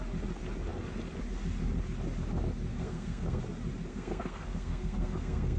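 Wind buffeting the microphone on a tour boat, over the steady hum of the boat's engine and the rush of churning water in tidal whirlpools.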